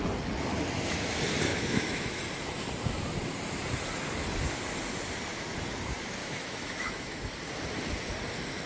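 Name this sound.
ocean waves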